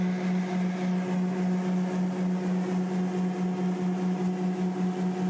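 Braud 9090X grape harvester running: a loud, steady machine drone with a strong hum, its level pulsing evenly a few times a second.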